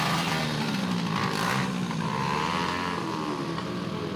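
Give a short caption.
Several motorcycle engines being revved again and again, their pitches rising and falling in overlapping waves.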